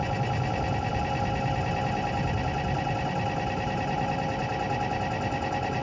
Inferno Crossing Ticks for World Listening Day 2011